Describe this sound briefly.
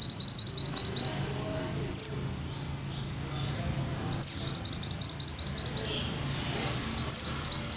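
A male minivet (mantenan gunung merah) sings in rolling trills.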